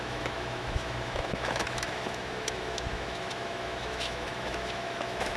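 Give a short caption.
An engine wiring harness and its black plastic sheathing being handled.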